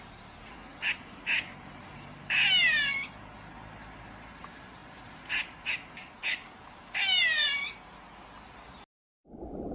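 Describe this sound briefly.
A few short, high calls that sweep downward, over a light steady hiss.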